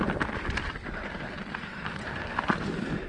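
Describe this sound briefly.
Mountain bike riding down a dirt forest trail, picked up by a camera mounted on the bike: steady rush of tyres on dirt and wind on the microphone.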